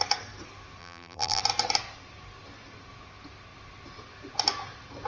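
Computer keyboard and mouse clicking in short bursts: a couple of clicks near the start, a quick run of clicks about a second in, and more near the end.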